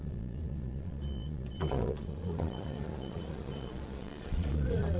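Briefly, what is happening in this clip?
Class 172 diesel multiple unit's underfloor engine running steadily at a platform.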